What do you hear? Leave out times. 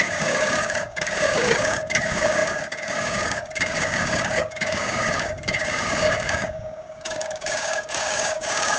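A turning gouge cutting into a large wooden log blank spinning on a wood lathe: a steady scraping and shaving noise over the lathe's constant hum.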